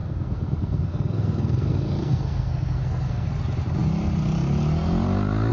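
Car engine and road noise heard from inside a moving taxi, the engine note rising over the last couple of seconds as it speeds up.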